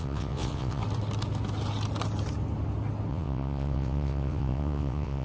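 Steady low outdoor rumble, with a run of close crackly clicks for the first two and a half seconds while tortilla chips are handled.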